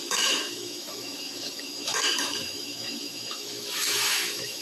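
A metal fork clinks against a glass plate, sharply about a third of a second in and again more softly at about two seconds. Around four seconds comes a softer eating sound as a piece of chicken gizzard is bitten.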